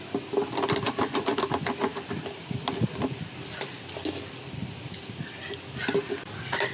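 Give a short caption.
A cordless drill runs in short whirring bursts, its pitch shifting as it bites, while holes are drilled or screws driven through small metal hinges into pine.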